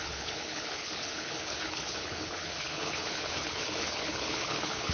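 Chana dal fritters deep-frying in hot oil in a kadai: a steady sizzling and bubbling of the oil, with a soft thump near the end.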